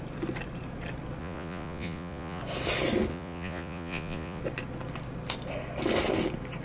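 Close-miked eating of long, chewy rice cakes in creamy carbonara tteokbokki sauce: soft wet chewing clicks, with two short, louder slurps about three and six seconds in as the long strands are sucked into the mouth.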